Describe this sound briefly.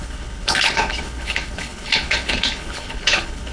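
Handling noise of a paintball marker's stock barrel being unscrewed and a barrel muffler kit screwed on in its place: a run of small irregular clicks and taps.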